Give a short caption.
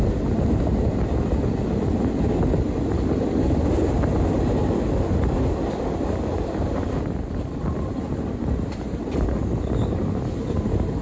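NYC Subway R68 train running along the track, heard from inside at the front of the car: a steady, loud rumble of wheels on rails and running gear, with a few faint clicks.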